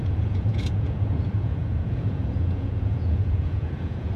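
Steady low rumble of background noise, with a short click about half a second in as a cable is worked onto a battery terminal post.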